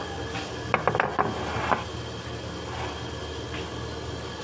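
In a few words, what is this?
kitchenware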